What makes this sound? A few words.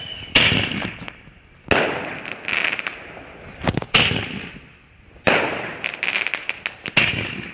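firework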